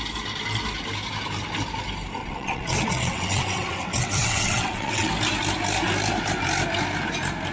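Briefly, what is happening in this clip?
Mahindra 475 DI tractor's diesel engine running steadily as it drives past pulling a trolley loaded with mud.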